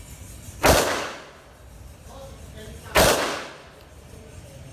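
Two shots from a CZ P-10 F pistol, a little over two seconds apart, each followed by a short echo.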